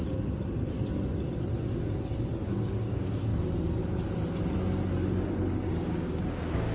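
Steady, loud drone of a C-130 Hercules's four turboprop engines heard from inside the cargo cabin, with thin steady high whines above the rumble.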